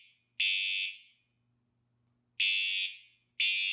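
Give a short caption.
Fire alarm horn sounding an evacuation signal in the temporal-three pattern.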